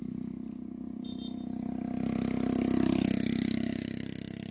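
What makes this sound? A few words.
vehicle engine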